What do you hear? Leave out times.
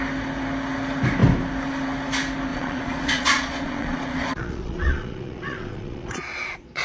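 A steady low hum with scattered light clicks.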